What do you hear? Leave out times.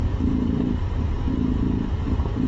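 Mother cat purring steadily while she is stroked on the head and nursing her newborn kittens.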